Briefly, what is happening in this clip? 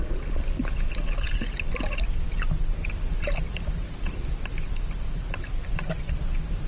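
Underwater sound in shallow seawater: a steady low, muffled rumble with scattered sharp clicks and a few bursts of bubbling.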